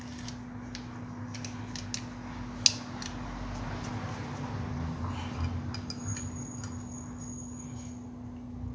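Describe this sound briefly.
Small metal clicks and clinks from the parts of an Escualo fishing reel being handled and fitted back together.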